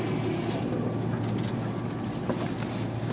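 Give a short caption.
Running sound heard inside a JR Kyushu 305 series electric train (car MoHa 305-101): a steady hum with steady electrical tones from its inverter drive and rail noise.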